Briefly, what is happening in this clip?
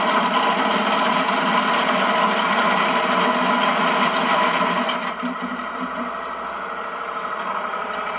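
Ford tractor engine running steadily while powering a one-row International Harvester corn picker picking ear corn, engine and picker machinery sounding together.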